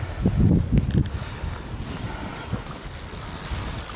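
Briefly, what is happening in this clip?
Spinning reel working on a hooked fish.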